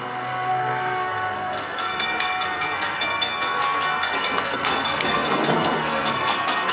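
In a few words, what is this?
crossing bell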